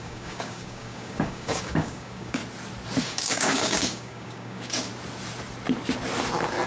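Knocks and rustling handling noises over a steady low hum: three sharp knocks about half a second apart, a brief rustle about three seconds in, then a couple of clicks and more rustling near the end.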